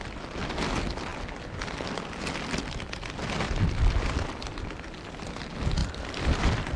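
Steady rain mixed with graupel falling, with wind gusting against the microphone a few times, strongest about halfway and near the end.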